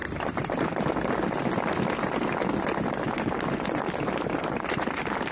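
Crowd applauding: many people clapping at once in a dense, even patter that holds at a steady level.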